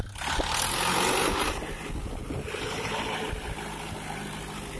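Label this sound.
tractor engine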